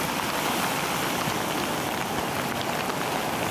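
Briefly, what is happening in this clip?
Steady rushing noise of a muddy river in full flood, mixed with rain falling.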